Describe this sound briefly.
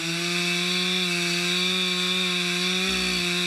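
Stihl two-stroke chainsaw running at high revs while cutting into a tree trunk, its pitch dipping and recovering again and again.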